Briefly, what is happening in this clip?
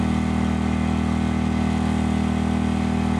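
Electric hammer drill running steadily against concrete.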